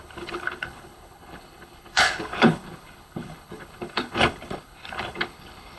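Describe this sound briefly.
Irregular clicks, knocks and rustling of hands handling a refrigerator inverter board and its wiring while pressing it onto the compressor.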